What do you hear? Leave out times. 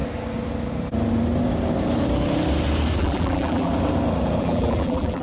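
Ferrari 599 GTB Fiorano's V12 engine running at low speed as the car creeps forward.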